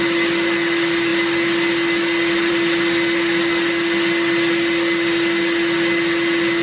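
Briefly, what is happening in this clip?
Sandblasting cabinet in use: the blast gun's steady compressed-air hiss with a constant hum, as abrasive strips the vintage oil lamp's metal frame.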